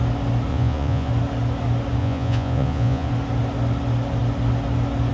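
A steady hum pulsing about four times a second, like a mechanical fan running, with one short tick about halfway through. Under it is the hiss of hot engine oil streaming from the opened drain hole of the oil pan.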